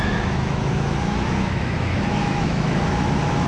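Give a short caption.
Go-kart engine heard on board the kart, its pitch rising and falling as the kart speeds up and slows through the corners, over a steady rush of wind and track noise.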